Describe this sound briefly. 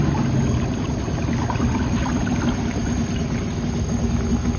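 Small river boat's motor running low and fading away as the boat slows and glides in toward the bank. A thin, steady high tone runs over it.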